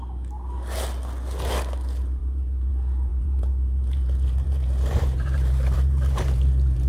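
A few short rustles and crinkles of plastic bags and dry leaves as a seated person shifts about, over a steady low rumble.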